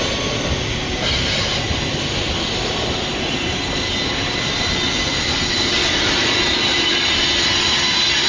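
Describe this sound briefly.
Canadian Pacific freight train of hopper cars rolling through a sharp curve, its steel wheels squealing against the rails with several high, steady squealing tones over the rumble of the cars.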